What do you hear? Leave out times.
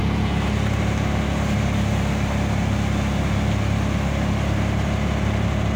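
Mechanical thresher running steadily, a loud continuous drone, as dried mustard plants are fed in to thresh out the seed.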